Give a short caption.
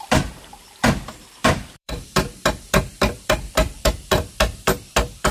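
Hand tool striking bamboo in sharp knocks: a few scattered blows.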